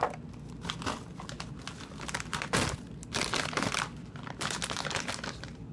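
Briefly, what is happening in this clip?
Crinkling plastic snack bag, handled and shaken out over a bowl in several bursts of rustling, with a few sharp knocks.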